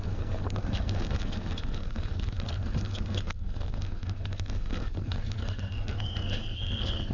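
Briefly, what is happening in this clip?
Wind buffeting the microphone over the constant rattle and clatter of a full-suspension mountain bike riding fast over rough ground.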